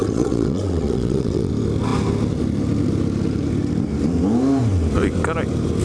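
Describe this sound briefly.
Motorcycle engines running.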